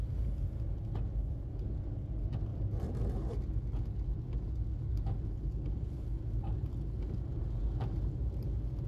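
A car driving on a wet road, heard from inside the cabin: a steady low rumble of engine and tyres, with faint ticks every second or so.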